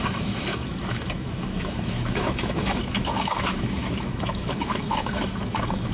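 Close mouth sounds of people chewing bites of a fish burger: soft wet smacks and small clicks, with a louder click about three and a half seconds in. A faint steady hum runs underneath.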